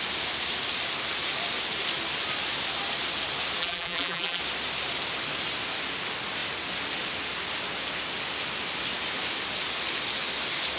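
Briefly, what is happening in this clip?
Heavy rain pouring down in a steady, even hiss, falling on the street and on corrugated metal roofs.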